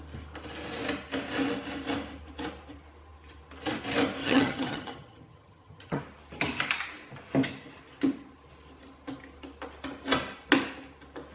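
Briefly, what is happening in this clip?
Stanley knife scoring through the paper facing of a plasterboard sheet: a run of short rasping cutting strokes.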